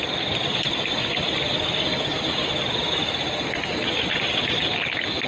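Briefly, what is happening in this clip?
Steady chirring of night insects over a faint hiss.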